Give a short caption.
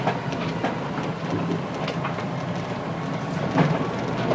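Interior of a moving city bus: the engine's steady low drone with road noise, and frequent irregular rattles and knocks from the bodywork.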